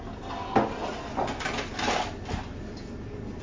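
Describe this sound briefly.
Kitchenware being handled.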